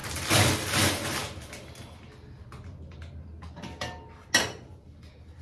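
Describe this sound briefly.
Kitchen handling noises.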